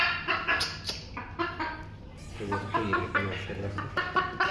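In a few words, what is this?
chicken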